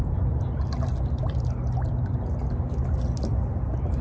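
Wet magnet-fishing rope being hauled up out of lake water, with faint scattered drips and small splashes over a steady low rumble.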